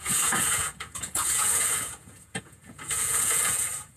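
Socket ratchet wrench clicking in three short runs as a nut is wound on, with a sharp metal knock about half a second in.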